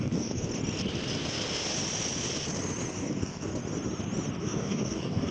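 Steady road and wind noise of a car driving along a mountain pass road, a continuous rushing rumble, with a thin high whine that wavers in pitch over it.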